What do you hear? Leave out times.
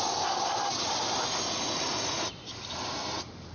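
Aerosol carburetor cleaner sprayed through a thin straw into a carburetor's passages, a quick clean in place of a rebuild.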